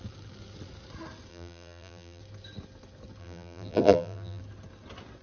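Egg and silky tofu mixture cooking over low heat in a small nonstick pan, a faint steady sizzle and bubble. A single sharp knock about three and a half seconds in.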